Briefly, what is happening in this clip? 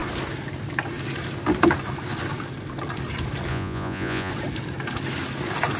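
A fishing net being hauled into a small boat.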